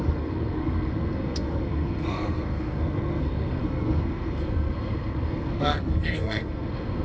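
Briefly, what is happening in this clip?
Steady road and engine noise inside a car cruising at highway speed: a loud, even low rumble of tyres on pavement and running engine.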